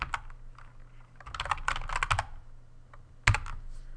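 Typing on a computer keyboard as a word is typed out: quick keystrokes in short bursts, with a couple of sharper, louder key presses near the end.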